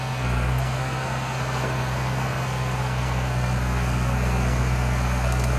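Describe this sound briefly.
John Deere 450B crawler bulldozer running steadily under load while pushing over trees, with a few brief dips in the engine sound and scattered sharp cracks and clanks.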